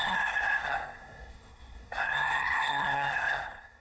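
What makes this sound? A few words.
rooster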